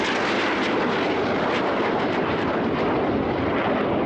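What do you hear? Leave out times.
Jet noise from the Red Arrows' BAE Hawk T1 jets, with their Rolls-Royce Turbomeca Adour turbofans, flying past.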